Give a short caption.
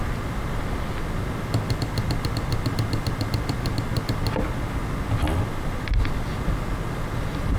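Computer keyboard and mouse clicks.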